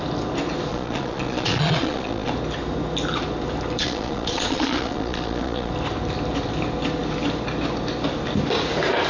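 Eating sounds: biting into corn on the cob and chewing, in scattered short bites and smacks. The loudest bite is about two seconds in, with smaller ones around five and nine seconds.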